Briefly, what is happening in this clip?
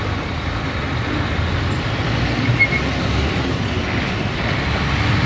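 Heavy loaded dump trucks driving past one after another on a gravel haul road, diesel engines pulling under load with tyre and gravel noise.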